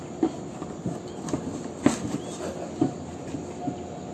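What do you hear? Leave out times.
Handling of a stiff cardboard gift box and paper shopping bag: irregular taps, scrapes and rustles.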